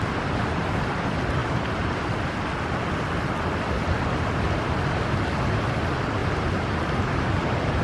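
Steady rushing noise of a shallow river running over a stony bed.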